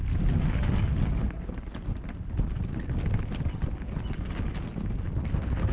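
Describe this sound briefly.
Wind buffeting the microphone in an uneven low rumble, with light rustling and clicks over it.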